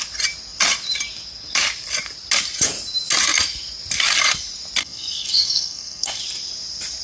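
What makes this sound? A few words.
insects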